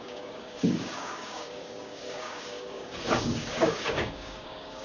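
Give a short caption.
Water running from a handheld shower sprayer onto a dog's wet coat.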